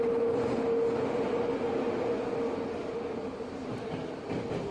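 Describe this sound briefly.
Eidan 03 series subway car heard from inside, running through the tunnel.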